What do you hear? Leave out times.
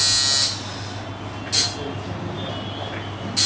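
An 8-wrap short-spring coil tattoo liner machine buzzing in bursts as it is switched on and off.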